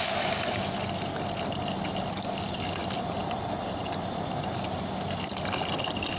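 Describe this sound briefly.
Water poured from a container into a pot of sautéed onions and shallots on a portable gas stove, over the burner's steady rush.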